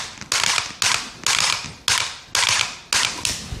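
Dry-fire trigger clicks from an AR pistol fitted with a Mantis Blackbeard, which resets the trigger after every pull: a quick run of sharp clicks in clusters of two or three, about every half second.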